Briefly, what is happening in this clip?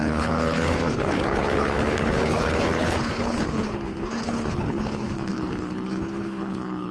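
Suzuki SV650's V-twin engine, heard from a camera on the bike through its Delkevic aftermarket exhaust, being ridden hard on track.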